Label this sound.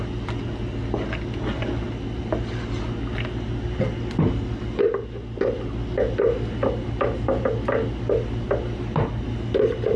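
spatula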